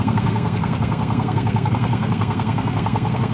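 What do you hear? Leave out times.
Công nông farm tractor-truck's single-cylinder diesel engine running steadily with a rapid, even chugging.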